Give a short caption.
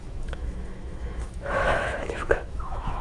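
Close-miked chewing of kimchi with rice.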